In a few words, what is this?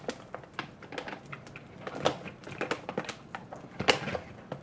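seasoning, packet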